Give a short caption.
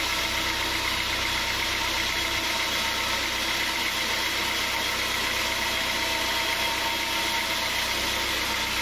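Large log band sawmill running steadily: a constant machine drone with a steady high whine from the motor and the running band blade.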